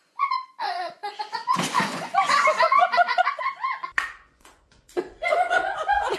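People laughing in two stretches, with a short break about three and a half seconds in.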